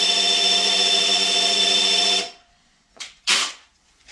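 Cordless drill spinning the oil pump of a small-block Chevy LT1 V8 through the distributor hole, priming the oil system and lifters; its steady whine cuts off about two and a half seconds in. A few brief clatters follow as the drill is lifted away.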